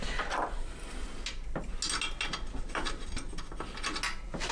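Irregular metallic clinks and clicks of hand tools and metal parts as a bolt is worked on in a car's engine bay.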